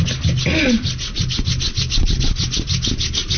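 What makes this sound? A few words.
rubbing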